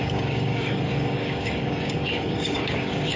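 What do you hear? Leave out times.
A few light, scattered metallic clicks as a motorcycle front brake caliper and an old brake pad are handled, over a steady low hum in the background.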